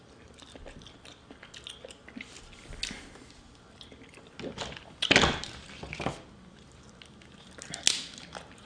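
A person eating close to the microphone: wet chewing and biting into saucy seafood boil food, with a few sharper, louder bites or cracks about halfway through and again near the end, where a crab leg is being snapped apart by hand.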